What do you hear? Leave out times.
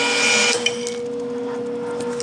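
Drill press running with a countersink deburring bit cutting chamfers into drilled holes in quarter-inch mild steel.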